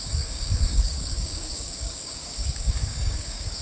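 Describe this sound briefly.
A steady, high-pitched insect chorus that pulses rhythmically in stretches.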